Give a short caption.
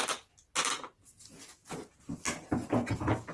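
Plywood parts being knocked together, set down on a workbench and clamped: a scatter of sharp wooden knocks.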